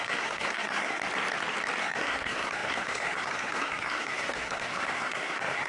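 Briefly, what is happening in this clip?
Audience applause in a lecture hall: many people clapping steadily.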